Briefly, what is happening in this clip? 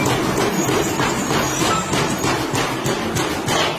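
Forge shop machinery running with a steady rumble while a ring rolling machine rolls a red-hot forged flange ring.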